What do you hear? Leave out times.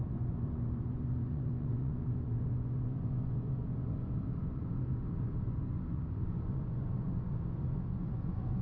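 Cabin noise of a 2022 Fiat 500 1.0 Hybrid cruising on a motorway: a steady low drone from its three-cylinder petrol engine, mixed with tyre and wind noise, at an even speed.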